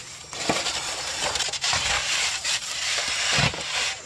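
Footsteps on roof underlayment strewn with clay-tile grit and shards, a steady gritty crunching and scraping with a few heavier footfalls.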